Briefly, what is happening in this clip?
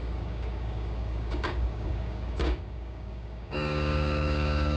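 A Nesco vacuum sealer's lid pressed shut with a sharp click.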